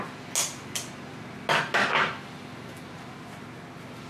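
Scissors snipping through a rolled foam sheet a few times, then a louder clatter of three knocks about one and a half seconds in as the metal scissors are set down on a plastic box.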